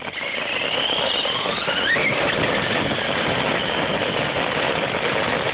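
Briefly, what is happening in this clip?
Traxxas Stampede VXL's brushless motor and drivetrain whining on an 11.1 V LiPo at part throttle, the pitch rising and falling several times as the truck speeds up and eases off. Loud road noise from its foam tyres on asphalt comes through, heard from a phone riding on the truck.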